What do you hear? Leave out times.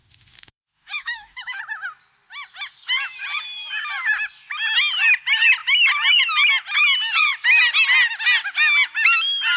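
A flock of black-headed gulls calling, many harsh overlapping calls at once.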